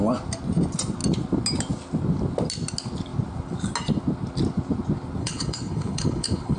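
Metal spoon stirring and scooping in a ceramic bowl of dipping sauce, clinking against the bowl's side with scattered sharp clinks.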